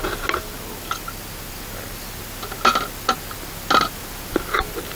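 Plastic tackle box being handled: about half a dozen sharp clicks and knocks of lids and latches at uneven intervals, two close together at the start and the last near the end.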